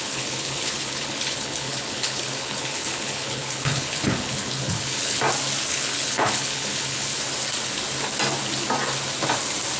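Raw chopped onions sizzling as they fry in hot oil and ghee in a stainless steel frying pan. Several knocks and scrapes come from a wooden spatula stirring them, mostly in the second half.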